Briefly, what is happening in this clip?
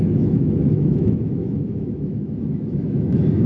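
Steady low-pitched noise inside a jet airliner's cabin in flight.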